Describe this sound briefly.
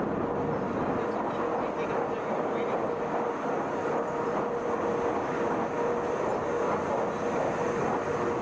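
Electric cogwheel railcar of the Pilatus rack railway running, heard from inside: a steady rumbling noise with a constant mid-pitched drive whine.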